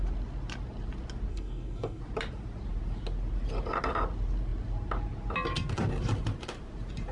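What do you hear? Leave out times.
Small screwdriver and black plastic plug connector being handled on a wooden bench: scattered light clicks and taps as screws are driven in and the housing is fitted together.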